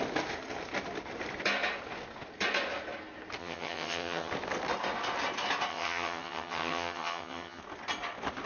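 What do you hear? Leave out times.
Charcoal poured from a paper bag into an offset smoker's steel firebox, the pieces clattering and crunching onto the grate and each other.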